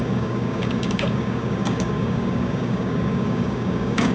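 Computer terminal keyboard keys clicking: a few separate keystrokes in the first two seconds, then a quick burst of keystrokes near the end, over a steady low hum.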